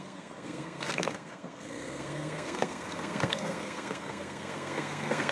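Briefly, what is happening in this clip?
A boat's fibreglass hull cracking and splintering in many sharp snaps as it is crushed under a Komatsu wheel loader's bucket.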